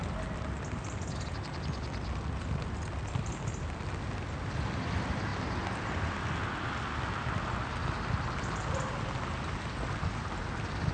Contención Island Day 10 inner north - Walking to the sounds of Contención Island Day 10 Thursday January 14th
High Street
In the car park two cars sit
with their engines running
I carry on into the park
Stand under my umbrella
a light sleet falling
Blackbirds chase
on the far side of the grass
England, United Kingdom